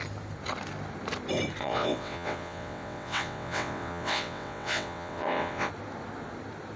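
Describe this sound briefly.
Steel brick trowel scraping and spreading wet mortar and tapping hollow-cored red bricks down to the line.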